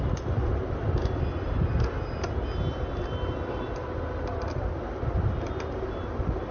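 Scattered small sharp clicks as a Lenovo G570 laptop is taken apart by hand: screws and plastic case parts being handled. Behind them is a steady rumble of road traffic.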